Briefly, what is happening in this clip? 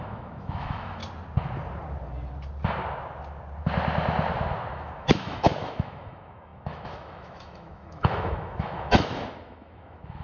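Blank gunfire from WWII-style small arms in a mock battle: irregular single shots, some loud and close and others fainter and farther off, several coming in quick pairs.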